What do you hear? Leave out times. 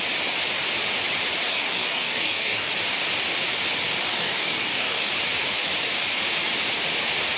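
Waterfall plunging down a rock face onto boulders: a steady, even rush of falling water with a bright hiss.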